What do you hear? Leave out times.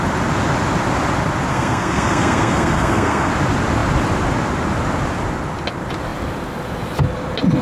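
Steady wind noise of a snowstorm around the van.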